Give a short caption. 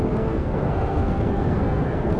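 Motorcycle engine accelerating away.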